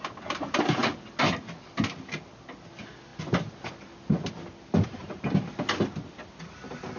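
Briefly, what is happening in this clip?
Knocks, clicks and wooden clatter as a wooden shed door is unlocked and opened and things are handled inside the shed.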